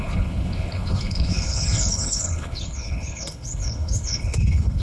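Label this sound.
birds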